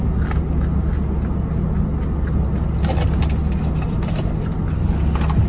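Steady low hum of a car's engine idling, with soft chewing and small clicks and rustles as a mouthful of egg waffle is eaten and the food is handled, busiest a little after halfway.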